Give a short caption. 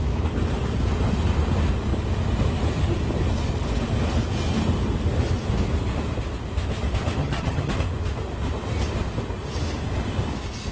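Freight hopper cars of a stone (ballast) work train rolling steadily past: a continuous rumble with wheels clacking over the rail joints.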